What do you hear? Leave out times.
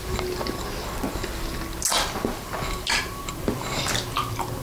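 A man chewing a mouthful of dry, gritty chocolate chip keto mug cake, with faint wet mouth clicks and smacks.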